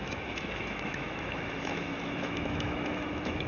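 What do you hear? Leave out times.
Footsteps crunching and squeaking in snow, a run of short irregular crunches.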